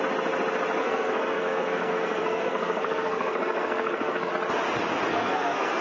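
Floodwater rushing in a steady torrent out of a corrugated metal culvert pipe, with a steady hum underneath. About two-thirds of the way through, the hum stops and the sound changes abruptly.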